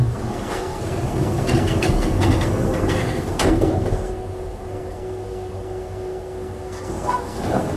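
Thyssen elevator's stainless steel car doors sliding open at a landing: a loud clunk at the start, the door operator rumbling for about three seconds, and a knock as the doors reach full open about three and a half seconds in, followed by a steady low hum.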